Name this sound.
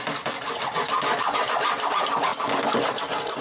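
hacksaw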